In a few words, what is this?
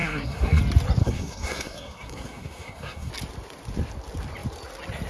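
sheep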